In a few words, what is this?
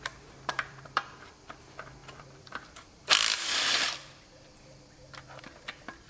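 impact driver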